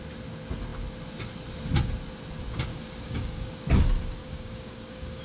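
Five or so irregular dull knocks and thumps, the loudest about three and a half seconds in, from someone moving about inside the motorhome: a door and footsteps heard through the wall. A steady faint hum runs underneath.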